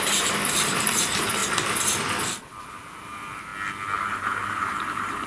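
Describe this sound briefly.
H0-scale model trams running on a layout: small electric motors whirring, with wheels clicking and rattling over the track.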